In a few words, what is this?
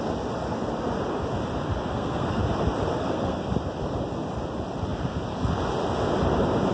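lake waves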